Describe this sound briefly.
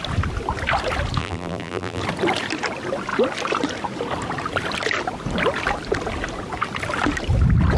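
Kayak paddling on choppy water: water splashing and dripping off the paddle blades and lapping at the hull in many small irregular splashes.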